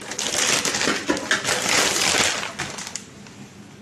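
Thin plastic wrapping bag crinkling and rustling as a network video recorder is pulled out of it, with a few small clicks; it stops about three seconds in.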